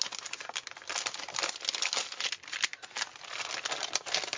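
Plastic crinkling and rustling as a pack of roll-up vacuum storage bags is opened and the clear plastic bags are pulled out and handled, with many irregular sharp crackles.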